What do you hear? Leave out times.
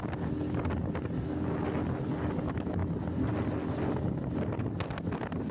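Small outboard motor on a kayak-style skiff running at a steady cruising speed, with wind buffeting the microphone and water slapping the hull.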